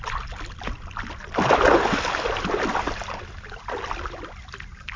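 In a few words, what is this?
water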